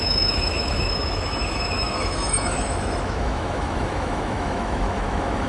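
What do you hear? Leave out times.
Arriva Trains Wales diesel multiple unit running over curved track and points.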